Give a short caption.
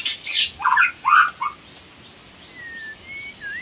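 White-rumped shamas calling: scattered clear whistled notes and short sweeping phrases, broken by a few loud bursts of chirps.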